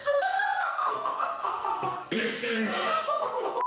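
Men laughing, then an abrupt cut near the end to a steady 1 kHz test tone, the reference tone played with colour bars.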